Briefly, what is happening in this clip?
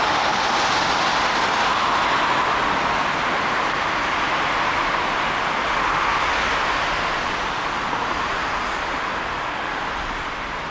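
Budapest M1 (Millennium Underground) metro train running through the tunnel.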